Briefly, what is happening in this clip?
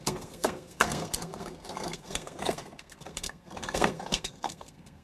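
Irregular clinks and knocks of chunks of river ice being handled for melting into drinking water.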